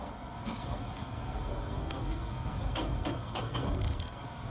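Low, steady rumble of a Keisei 3700 series electric train standing at the platform, heard from inside the driver's cab, swelling slightly midway, with a few sharp clicks about three to four seconds in.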